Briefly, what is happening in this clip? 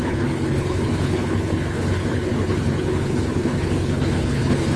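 Caterpillar 3406E diesel of a Peterbilt 379, heard from inside the cab while pulling up through the gears of its 18-speed transmission.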